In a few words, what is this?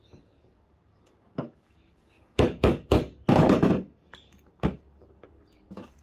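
hammer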